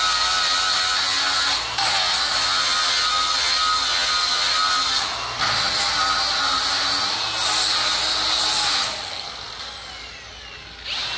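Angle grinder with a flap disc grinding aluminum welds flat, the disc dressed with Burr-Lube paste so the aluminum does not load it up. The grinder runs with a steady whine, with a couple of brief breaks. It winds down about nine seconds in, its pitch falling, and starts up again about two seconds later.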